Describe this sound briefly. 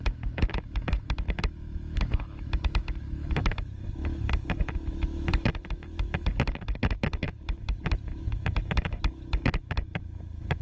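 Dirt bike engine running while it is ridden across bumpy grass.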